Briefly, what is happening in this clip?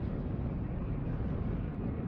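Steady riding noise of a road bike rolling along a paved street: tyre hum and wind rushing past the microphone, even throughout.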